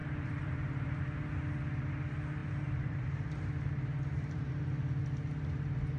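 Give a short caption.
Steady low mechanical hum made of several held tones.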